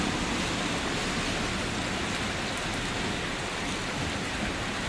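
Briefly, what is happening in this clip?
Steady rain falling into standing water, drops splashing on the surface.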